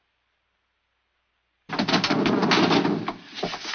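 Silence for about two seconds, then a sudden loud burst of rapid banging and crashing impacts lasting about a second and a half.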